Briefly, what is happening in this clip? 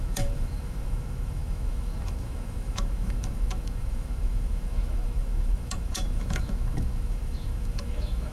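Ratchet of a click-type torque wrench and its socket working cam cap bolts on an aluminium cylinder head: sharp metallic ticks and clinks at irregular intervals.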